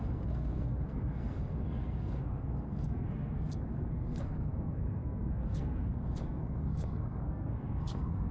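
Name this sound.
fly line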